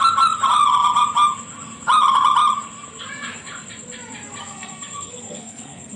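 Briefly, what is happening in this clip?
Zebra dove (perkutut) singing.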